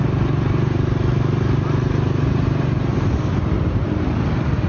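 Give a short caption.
Motorcycle engine running steadily while riding.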